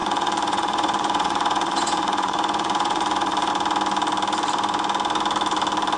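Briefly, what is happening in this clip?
Steady mechanical whirr of a Super 8 film projector's motor running.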